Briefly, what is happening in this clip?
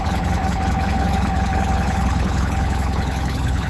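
John Deere 318 garden tractor's Onan flat-twin engine cold-starting on choke.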